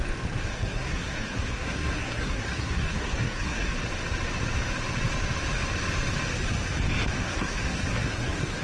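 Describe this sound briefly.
Suzuki V-Strom 650's V-twin engine running as the bike rides slowly, with steady road and wind noise.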